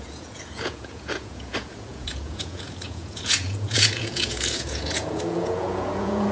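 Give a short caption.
Chewing and spoon scraping on soft, crunchy coconut meat.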